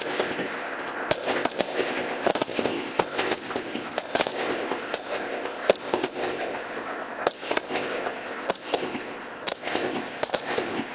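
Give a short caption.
Compound firework cake firing continuously: a dense run of launch shots and bursting shells over a steady crackling hiss.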